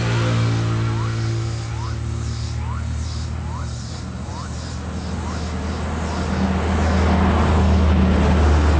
Varios Grillos y sapos al lado de una carretera.
Casanare, Colombia, June 2013